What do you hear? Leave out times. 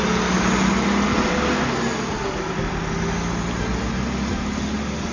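Loaded log truck's diesel engine running as the truck pulls through a turn and past.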